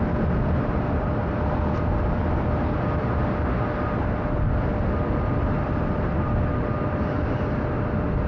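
Distant Boeing 747-8 jet engines at takeoff thrust as the airliner begins its roll: a steady rumble with a thin steady whine.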